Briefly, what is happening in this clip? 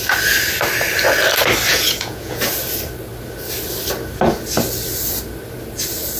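Hair rubbing and rustling as it is drawn through a flat iron, with scattered clicks from the iron's plates closing and being handled.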